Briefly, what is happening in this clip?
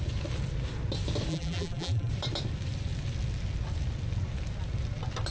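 Metal spatula scraping and clinking against a steel wok as leafy greens and meat are stir-fried, with sizzling from the hot pan, over a steady low rumble.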